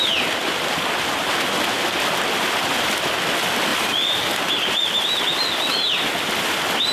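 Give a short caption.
Steady splashing of several swimmers swimming freestyle in a pool.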